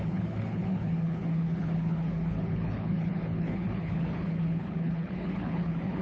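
Several motorcycle engines running together inside a steel mesh globe of death, a loud steady drone that holds one pitch with no breaks.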